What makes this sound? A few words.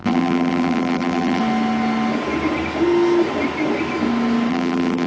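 3D printer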